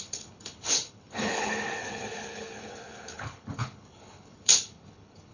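A dog whining once, a long whine starting about a second in and fading out over about two seconds, with a few small clicks and a short sharp noise near the end.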